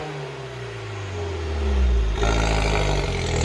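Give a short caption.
Mini John Cooper Works GP's turbocharged four-cylinder engine at its first start-up after a high-flow sports catalytic converter was fitted, heard at the twin centre tailpipes.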